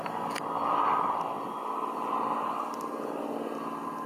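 Piper PA-46 Malibu's turbocharged six-cylinder piston engine and propeller droning at takeoff power as the plane climbs out after lift-off. The drone swells about a second in, then eases slightly. There is a brief click about half a second in.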